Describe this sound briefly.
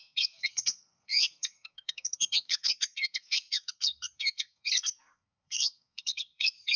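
Caged long-tailed shrike (cendet) singing a fast, varied chatter of short high notes, with a few brief pauses.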